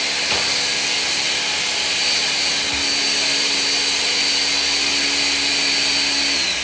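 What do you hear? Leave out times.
Ninja 1500-watt blender running on its crush setting with fruit, ice and water: a loud, steady motor whine.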